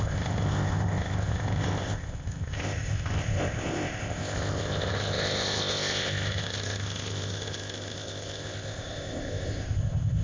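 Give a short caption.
ATV engine running and revving as the quad churns through deep snow.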